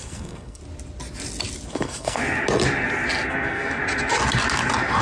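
Small handling noises from a brass powder-flask spout and a plastic can of black powder: a few light clicks, then a single knock about two and a half seconds in as the can is set down on a wooden bench. A faint steady hiss follows, with a few more soft clicks.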